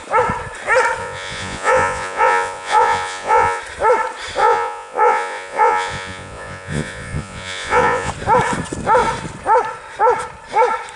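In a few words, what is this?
dog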